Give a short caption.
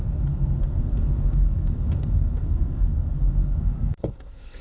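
Steady low engine and road rumble inside a moving car.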